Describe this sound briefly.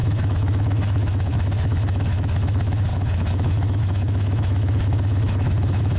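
Harley-Davidson Sportster Seventy-Two's 1200 cc V-twin running steadily at riding speed through loud exhaust pipes, with wind rushing over the microphone.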